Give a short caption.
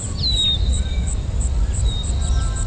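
Countryside ambience.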